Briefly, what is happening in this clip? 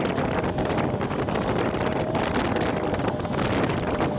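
A vehicle engine running steadily under heavy wind and open-air noise.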